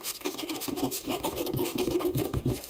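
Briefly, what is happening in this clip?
Ballpoint pen writing on a sheet of graph paper: faint, quick scratching strokes of the tip as block letters are drawn.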